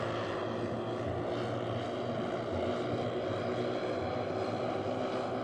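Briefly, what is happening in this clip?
Twelve 10 cc four-stroke O.S. model engines on a large radio-controlled Dornier Do X flying boat droning together in flight.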